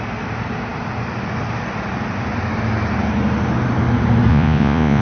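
Street traffic noise with a steady low engine hum that grows gradually louder.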